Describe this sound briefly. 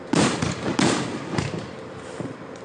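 Aerial firework shells bursting in a rapid series of sharp bangs, often several in quick succession.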